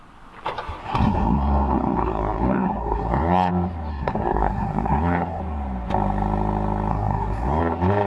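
Mercedes-AMG CLA 45's turbocharged four-cylinder engine starting about half a second in, then idling and being blipped about four times, each rev rising and falling back, with a few sharp pops from the exhaust.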